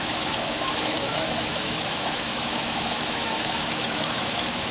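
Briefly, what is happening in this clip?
Water trickling and splashing down a tiered driftwood-style garden fountain into its basin, a steady patter.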